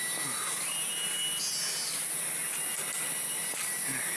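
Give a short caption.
Rainforest ambience: a steady high insect drone.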